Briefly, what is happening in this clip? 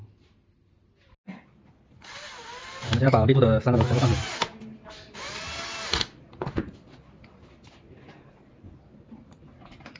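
Power drill-driver tightening screws on an electric unicycle's shock-absorber mounting.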